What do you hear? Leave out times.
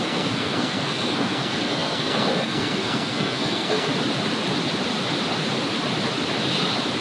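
A river rushing steadily, a full, even roar of fast-flowing water.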